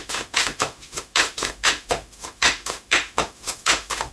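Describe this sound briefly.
Tarot cards being shuffled by hand.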